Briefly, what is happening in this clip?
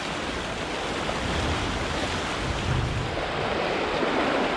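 Rushing water of a river in full flood, a steady churning noise that swells and eases a little.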